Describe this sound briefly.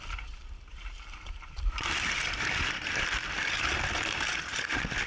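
Dry, dead fronds of a Mexican fan palm rustling and crackling as they are grabbed, pulled and pushed through at close range.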